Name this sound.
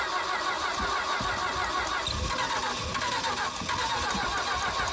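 engine starter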